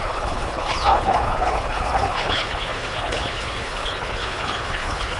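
Birds calling: a few lower calls about half a second in, then a run of short, evenly spaced high chirps through the middle.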